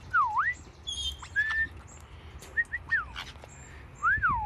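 White-bellied caiques whistling: a handful of clear notes that swoop down and back up, a few short chirps around the middle, and a rising-then-falling whistle near the end.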